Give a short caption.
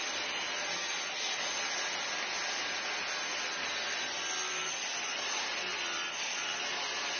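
Angle grinder grinding a steel knife blade clamped in a vise.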